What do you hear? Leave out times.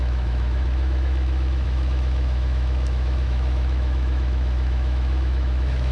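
Steady low mechanical drone that holds an even pitch and level throughout.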